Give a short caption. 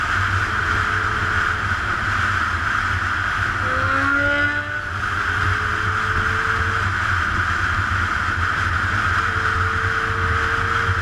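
Steady wind roar and road noise at speed, with a Honda CBR1000RR sport bike's engine note rising and falling faintly underneath.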